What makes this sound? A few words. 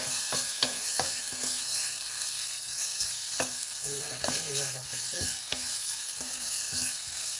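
frying food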